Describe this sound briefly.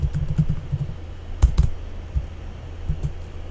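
Typing on a computer keyboard.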